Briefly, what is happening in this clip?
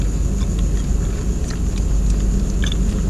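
A kitten chewing and eating fish.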